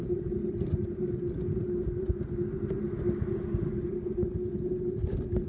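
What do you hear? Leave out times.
Motorized wheelchair running at speed: a steady motor whine holding one pitch over a low rumble of wheels on the road, with scattered light clicks and rattles.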